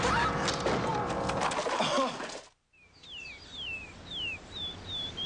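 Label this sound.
bird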